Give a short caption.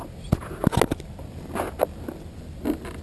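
Handling noise on a foam RC jet's onboard camera: sharp knocks and scrapes as the plane is handled on the grass.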